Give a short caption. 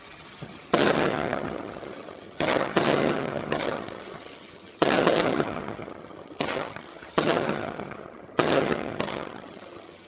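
A 30-shot consumer firework cake with 25 mm tubes firing its shots one after another. Each shot is a sharp report with a decaying tail.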